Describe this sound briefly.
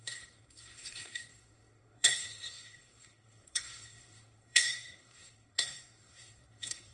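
Metal spoon stirring and tossing sliced cucumbers and onions in a glass bowl.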